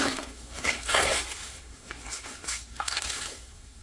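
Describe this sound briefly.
A large soapy sponge is squeezed and released in a basin of sudsy water.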